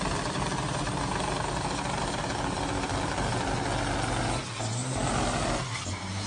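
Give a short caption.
Semi truck's diesel engine revving hard during a burnout, its pitch climbing and falling again and again, over the hiss of rear tyres spinning on pavement.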